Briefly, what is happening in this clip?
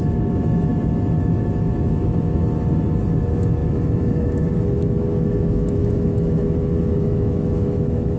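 Airliner engines at takeoff power, heard inside the cabin during the takeoff roll.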